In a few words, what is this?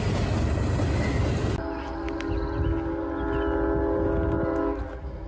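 train horn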